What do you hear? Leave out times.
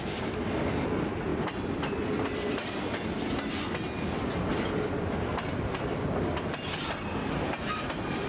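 Freight cars of a passing mixed train rolling by: steady wheel-on-rail noise with a running clickety-clack of wheels striking rail joints.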